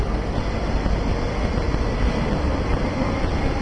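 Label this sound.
train horn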